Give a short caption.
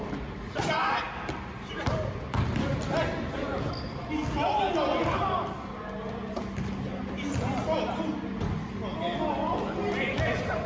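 A basketball bouncing on a hardwood gym floor during play, with a few sharper thumps scattered through, under indistinct players' voices talking and calling out.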